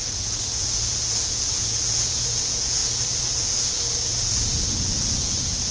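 Gusty storm wind buffeting the microphone, a low rumble that swells about four and a half seconds in, under a steady high hiss.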